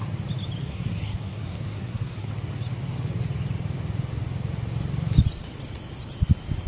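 Outdoor background: a steady low rumble with a few faint high chirps about half a second to a second in, and a single knock near the end.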